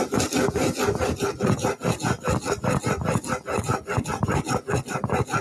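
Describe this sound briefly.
Steel chisel bevel, held in a honing guide, scraped rapidly back and forth on a coarse abrasive sheet in quick, even rasping strokes: the coarse stage of grinding the bevel.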